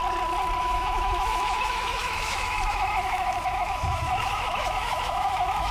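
Small RC truck's 370 brushed motor and plastic gearbox whining as it drives through shallow muddy water, the pitch wavering as the throttle changes.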